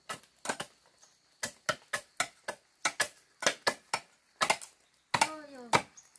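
Hand-chopping on wooden planks by two people at once: sharp wooden chops in an uneven, overlapping rhythm, several a second.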